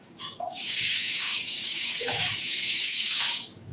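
Felt duster wiping a chalkboard: a steady hiss of rubbing that starts about a second in, swells in two long strokes and stops just before the end.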